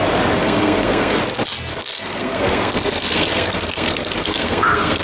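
Small plastic tackle packet crinkling and clicking as a fishing swivel is taken out of it, over a steady low hum.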